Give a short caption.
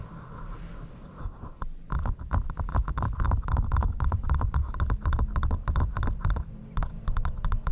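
Close-miked ASMR trigger sounds.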